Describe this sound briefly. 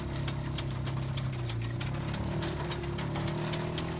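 The engine of a small towing vehicle runs steadily while it pulls a manure spreader, its speed rising and falling a little. A continuous rattle and clatter comes from the spreader's beaters flinging out manure.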